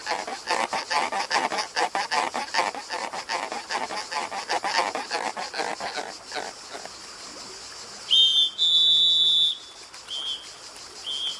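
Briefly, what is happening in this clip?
Soundtrack effects.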